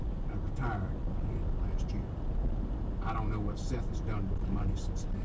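Steady low road and engine rumble of a car driving at highway speed, heard from inside the cabin, with a voice speaking in snatches over it.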